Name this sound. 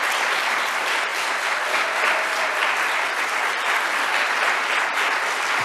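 applause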